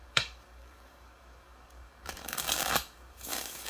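A deck of tarot cards being shuffled by hand: a single sharp tap about half a second in, then two bursts of shuffling, each under a second long, near the end.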